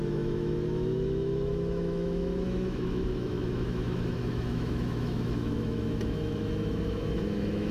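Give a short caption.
2008 Yamaha R1's 998 cc inline-four engine at racing speed, its note rising and falling again and again through gear changes and corners, under heavy wind rumble on the microphone.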